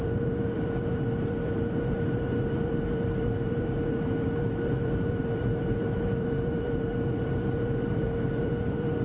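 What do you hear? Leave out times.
Cabin noise inside a Boeing 737-700 descending on approach: the steady drone of its CFM56-7B turbofan engines and rushing airflow, with a constant hum-like tone over it.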